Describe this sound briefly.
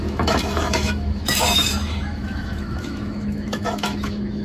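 Scattered clinks and knocks of utensils against pots and dishes.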